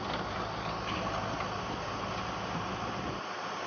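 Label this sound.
truck engine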